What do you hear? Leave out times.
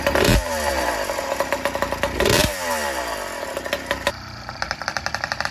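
YD100 two-stroke motorized bicycle engine running with a rapid, even firing rattle.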